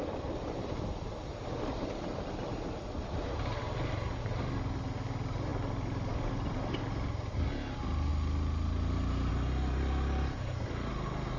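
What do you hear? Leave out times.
Motorcycle engine running at low speed on a dirt track, its pitch shifting with the throttle.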